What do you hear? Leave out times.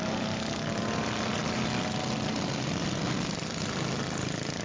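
Several vintage minibikes' small single-cylinder engines buzzing while racing, their overlapping pitches rising and falling as the riders accelerate and back off through the turns.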